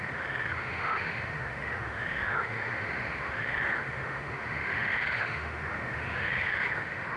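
Frogs calling in a chorus: arching calls repeat about every second and a half over a steady haze of other calls.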